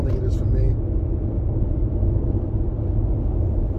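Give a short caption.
Steady low rumble of a car driving, heard from inside the cabin.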